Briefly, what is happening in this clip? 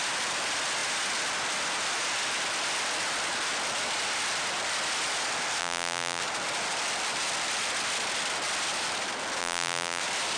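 A long string of firecrackers going off in a dense, unbroken crackle, very loud.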